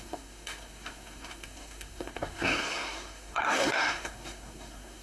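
Light clicks and a soft scrape of a steel bar worked in a V-block, bending annealed copper strip. Then, a little after halfway, a loud metallic clatter with a brief ring as the steel bar is set down on the bench.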